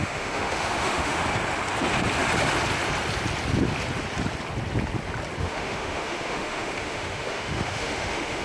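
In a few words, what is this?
sea waves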